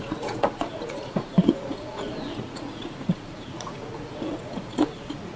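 Boiled peanuts being shelled by hand and chewed: quiet, irregular clicks and crackles of the damp shells splitting and of chewing, with a few sharper snaps.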